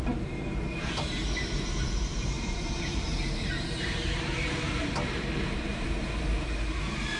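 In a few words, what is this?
forklift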